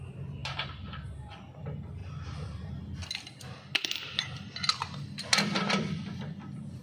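Metal tools clinking and tapping as a socket on an extension bar is fitted onto the hub nut of a drum-brake wheel hub. The sharp clinks come in a cluster in the second half, over a steady low hum.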